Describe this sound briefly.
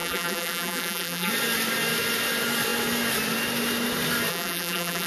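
Panasonic countertop blender switched on.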